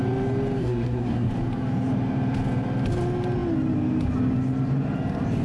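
CNG city bus with a Cummins Westport B Gas Plus engine and an Allison B300R automatic transmission, running under way. A drivetrain whine rises in pitch, holds and drops several times over the steady engine drone.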